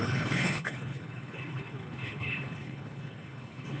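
Street traffic noise: a steady low rumble of passing vehicles, with one sharp click a little under a second in and a short, faint high beep near the middle.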